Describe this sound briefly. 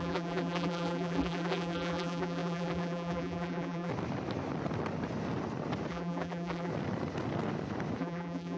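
Wind rushing over the microphone of a Honda CBR250R at road speed.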